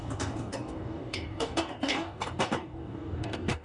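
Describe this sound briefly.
Kitchen sounds: dishes and cutlery clinking and clattering several times over a steady low rushing noise, as the gas stove is lit for morning coffee and tea.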